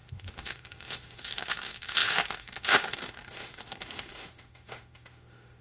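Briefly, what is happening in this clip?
The foil wrapper of a 2021 Bowman baseball card pack crinkles and tears as it is ripped open by hand.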